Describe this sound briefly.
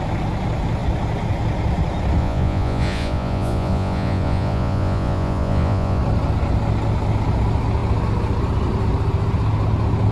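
Scania P93HL truck's 9-litre six-cylinder diesel engine idling steadily with a low, even drone.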